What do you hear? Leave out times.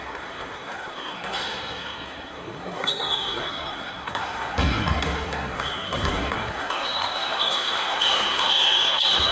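Table tennis ball clicking off bats and table in a rally.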